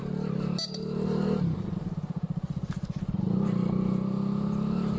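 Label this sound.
motorcycle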